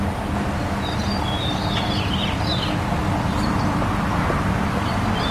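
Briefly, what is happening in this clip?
Honey bees foraging on weeping cherry blossoms, their buzzing a low hum that swells and wavers as bees pass close.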